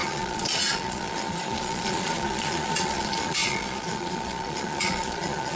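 Onion pakoras sizzling steadily in hot oil in a wok, with about six sharp taps and scrapes of a spatula against the pan as they are turned.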